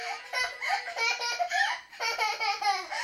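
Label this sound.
child laughter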